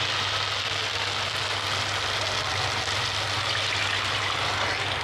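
Fried masala sizzling steadily in a hot non-stick kadhai while water is poured into it from a pot.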